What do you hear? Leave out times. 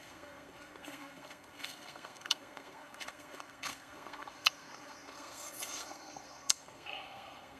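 Steady buzzing of flying insects, broken by a dozen or so sharp, irregularly spaced mouth clicks and smacks from close-up chewing of fried frog.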